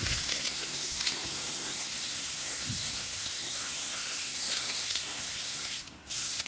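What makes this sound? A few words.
spray can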